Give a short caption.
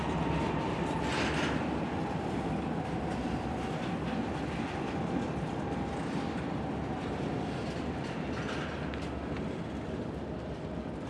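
Covered hopper cars of a long BNSF freight train rolling past, a steady clattering rumble of wheels on rail.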